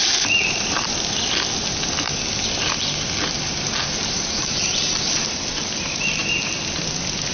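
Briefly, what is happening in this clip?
Shredded hash browns sizzling in hot grease in a frying pan on a camp stove.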